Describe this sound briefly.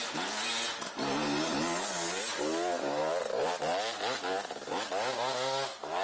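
Off-road dirt bike engines revving hard on a climb, their pitch rising and falling sharply with repeated throttle blips.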